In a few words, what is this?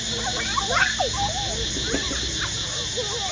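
children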